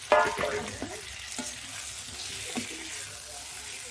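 Cut rolls being stirred into hot, oily tomato-onion masala in a kadhai: a steady sizzle of frying, with a spatula scraping and clanking against the pan. The loudest scrape comes about half a second in, and there is a sharp knock near the end.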